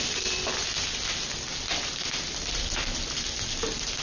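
Rice, meat and vegetables sizzling in hot oil in a non-stick frying pan, with a slotted spatula scraping and clicking against the pan as the rice is stir-fried.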